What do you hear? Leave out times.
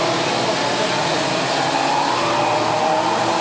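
Several 125 cc two-stroke Rotax Junior Max kart engines racing at once, heard from across the circuit. Their overlapping notes rise and fall in pitch as the karts accelerate out of corners and back off into them.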